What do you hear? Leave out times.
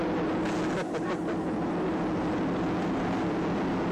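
Engine and road noise heard from inside a moving vehicle: a steady, loud engine drone over rushing noise.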